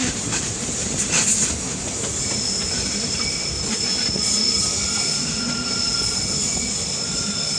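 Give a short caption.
Bernina Express train running on the rails, heard from on board: a steady rolling rumble with a few sharp clicks.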